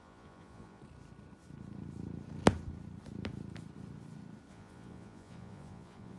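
Domestic cat purring close up, the purr growing louder about two seconds in. A sharp click sounds a little before the midpoint, followed by two fainter ticks.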